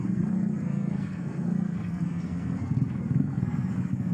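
Motorcycle and car traffic crossing a railway level crossing: a dense, steady mix of small engines running and pulling away.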